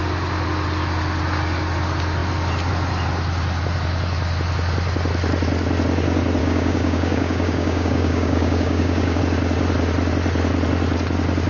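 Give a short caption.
Chevrolet CR8's 6.2-litre LS3 V8 idling steadily through Kooks headers and a MagnaFlow 3-inch Competition Series exhaust, heard at the tailpipes, with no revving.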